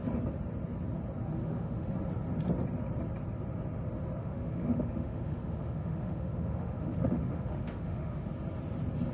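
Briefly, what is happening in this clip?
Steady low rumble of a ship's engine running, with several heavy thumps.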